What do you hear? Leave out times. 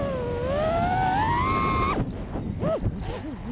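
FPV freestyle quadcopter's motors whining, the pitch rising and falling with the throttle.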